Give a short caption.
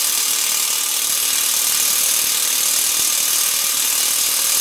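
DeWalt DW292 1/2-inch corded impact wrench hammering steadily, a loud rapid rattle, on a bicycle's bottom-bracket fixed cup through a fixed-cup removal tool, working to break the tight cup loose.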